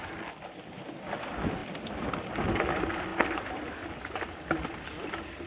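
Mountain bike rolling over a rough dirt trail: a steady noise of tyres on dirt and gravel, with scattered knocks and rattles from the bike jolting over bumps.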